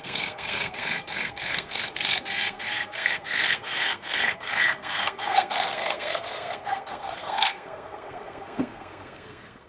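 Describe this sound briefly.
A lathe turning tool cutting a spinning wooden vase blank: a loud, steady scraping in quick, even pulses.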